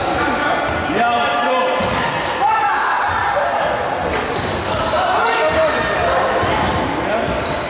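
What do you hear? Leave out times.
Basketball game in an echoing gym: the ball bounces on the wooden court and shoes squeak, with players and spectators calling out.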